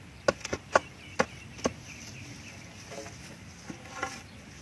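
Bamboo poles knocking while they are worked into place, about six sharp, irregularly spaced clacks in the first two seconds.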